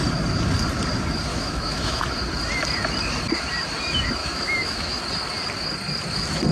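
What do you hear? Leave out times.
A steady, high, pulsing insect-like trill.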